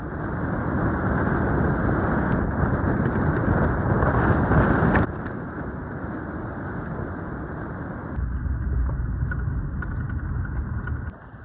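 Subaru Outback driving on a dirt road: steady tyre and engine noise that drops suddenly about four and a half seconds in, then a deeper rumble that builds for a few seconds near the end.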